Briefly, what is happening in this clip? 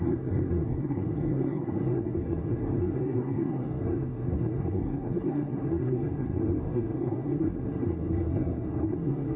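Jet airliner's turbofan engines heard from inside the cabin while climbing out after takeoff: a loud, steady drone with a strong low hum and a thin high whine running through it.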